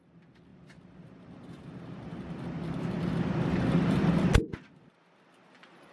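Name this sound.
gunshot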